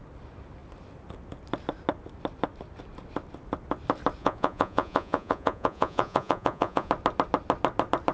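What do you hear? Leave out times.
Chef's knife chopping fresh herbs on a wooden cutting board.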